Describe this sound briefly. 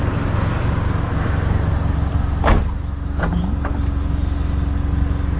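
A car engine idling steadily.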